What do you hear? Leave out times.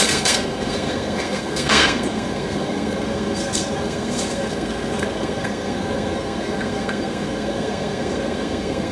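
Kitchen clatter as plastic containers, bowls and utensils are handled and set down on a counter: a string of light clinks and knocks.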